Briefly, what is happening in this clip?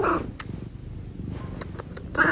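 Orange tabby cat purring steadily, held right up to the microphone, with a few brief handling rustles.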